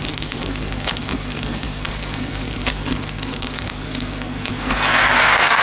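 Vinyl record surface noise: scattered clicks and crackle over a faint steady hum. About four and a half seconds in, audience applause on the recording swells up and grows loud.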